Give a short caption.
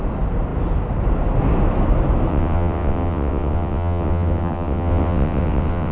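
City street ambience: road traffic on the street alongside, a steady wash of noise with no distinct events.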